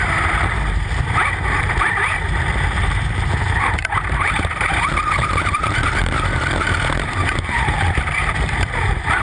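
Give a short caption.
Onboard sound of a Traxxas Slash 4x4 electric RC truck driving hard: the motor's whine rises and falls with the throttle over a heavy rumble from the tyres and chassis.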